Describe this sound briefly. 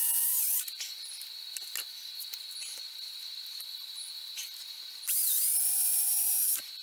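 DeWalt cordless drill boring out a broken dowel hole in a wooden chair joint, run in short bursts.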